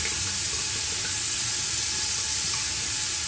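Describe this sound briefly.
Chopped celery sizzling in hot oil in a stainless steel stockpot as it is stirred, with a spatula knocking against the pot a couple of times.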